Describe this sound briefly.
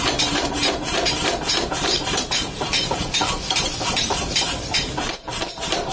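Power hammer pounding red-hot leaf spring steel on the anvil in a fast, steady run of blows, drawing out a meat cleaver blank.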